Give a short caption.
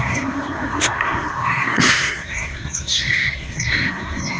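Birds calling faintly.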